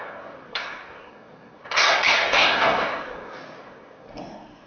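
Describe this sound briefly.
Sharp metallic taps and clinks of a hand tool on a landing-gear wheel and axle as the wheel is fitted. A few single taps come first.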